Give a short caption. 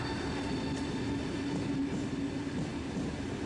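Electric passenger train running close by: a loud, steady hum over a continuous rumble.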